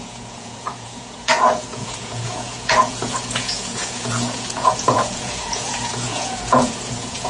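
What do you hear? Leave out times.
Spatula stirring and tapping against a nonstick wok while garlic, ginger and onion fry in a little oil with a light sizzle.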